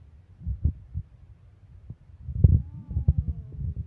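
Scattered low, dull bumps of a handheld phone being moved, with a faint short voice-like call about three seconds in.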